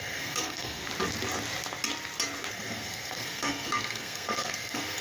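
Sliced onions, green chillies and garlic sizzling in hot oil in a metal karahi, the onion base of a chicken curry, while a spatula stirs them, scraping and knocking against the pan a few times a second at irregular intervals.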